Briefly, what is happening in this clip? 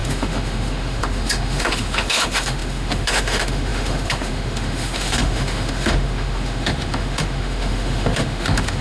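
Plastic wiring-harness connectors and a car stereo head unit clicking and knocking as they are handled in a dashboard, over a steady low hum.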